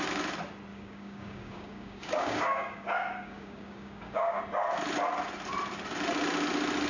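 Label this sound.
sewing machine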